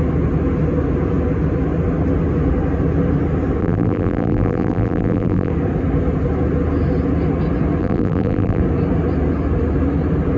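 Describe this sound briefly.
Steady cabin noise inside an Airbus A321 airliner in cruise: a constant rush of airflow and engine drone, heaviest in the low end and unchanging throughout.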